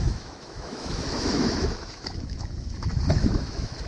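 Ocean surf washing in over the sand and around wading legs, rising and falling in swells, with wind buffeting the microphone.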